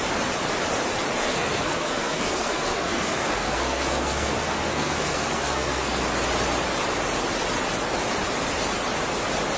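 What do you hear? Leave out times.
Heavy floodwater rushing, mixed with rain: a steady, even hiss.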